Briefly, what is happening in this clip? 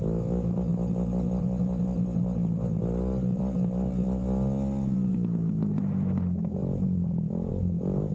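Honda sport ATV engine running and revving as it is ridden, its pitch rising and falling again and again.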